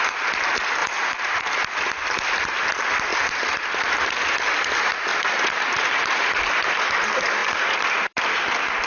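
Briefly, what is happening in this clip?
Audience applauding.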